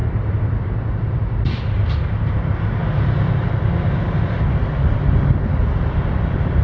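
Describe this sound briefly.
Steady low rumble of the tug and cargo ship's engines as they pass along the canal, mixed with outdoor noise.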